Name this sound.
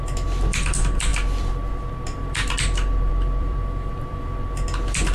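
computer keyboard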